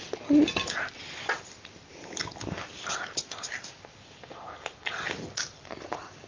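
A person chewing food close to the microphone: quiet, irregular wet clicks and small crunches, with one sharper click about five and a half seconds in.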